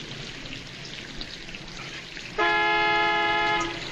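Low street background noise, then a car horn sounds one steady blast of a little over a second, starting about two and a half seconds in.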